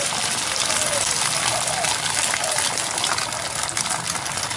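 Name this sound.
frying egg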